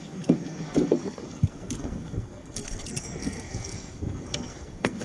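Scattered knocks and bumps of handling on a fishing boat's deck as a small bass is landed, over a low wind rumble on the microphone.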